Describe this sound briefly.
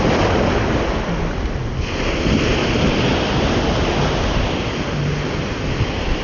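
Small waves breaking and washing up a sandy beach, the rush of water swelling and easing several times, with wind buffeting the microphone.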